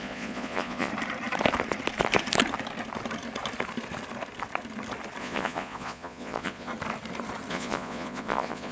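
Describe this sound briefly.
Walk-behind lawnmower being pushed over a gravel road, its wheels rolling and crunching on the stones in a continuous irregular crackle, with footsteps on gravel.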